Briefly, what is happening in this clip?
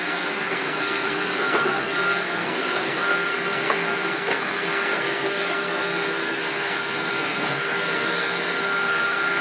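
iRobot Roomba 530 robot vacuum running as it cleans: a steady whirr from its vacuum motor and brushes, with a constant high-pitched tone over it and a few faint clicks along the way.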